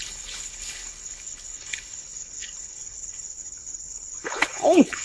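Crickets chirring in a steady high drone, with faint rustles and ticks. Near the end comes a short, louder vocal sound that rises and falls in pitch.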